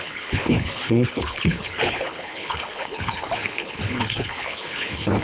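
River water washing against the hull of a wooden ferry boat as it crosses, with a few light knocks of wood and one sharper knock near the end as the boat reaches the bank.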